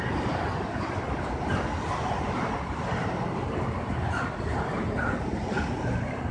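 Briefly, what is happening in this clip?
Double-stack container freight train rolling past: a steady rumble and clatter of the cars' wheels on the rails, with a few short higher-pitched squeaks.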